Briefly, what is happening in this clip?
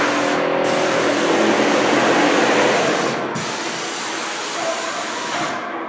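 Spray gun spraying sprayplast plaster onto a wall.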